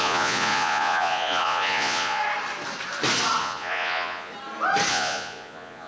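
Wrestlers hitting the ring, with two sharp thuds about three and four and a half seconds in, amid shouting voices.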